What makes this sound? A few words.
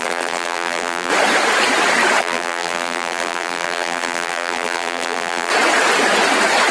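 running water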